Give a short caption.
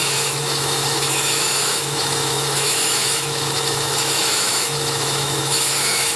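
Angle grinder with a thin cutoff wheel grinding steel tack welds thin on a plate joint: a steady motor whine under a rasping grind that swells in regular strokes.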